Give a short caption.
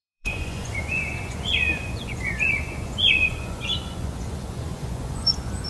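Songbirds singing in a spring forest.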